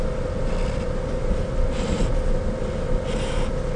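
Pencil drawing straight lines on paper: faint scratching in a few short strokes, over a faint steady hum.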